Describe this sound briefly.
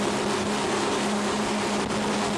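A vehicle engine running at a steady pitch under constant throttle while driving through deep snow, with a hiss of snow spray beneath it.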